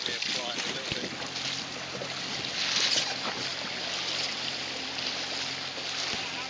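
Wind on the microphone and water washing around a small boat at sea. A steady low motor hum comes in about one and a half seconds in, with louder rushes about three seconds in and again near the end.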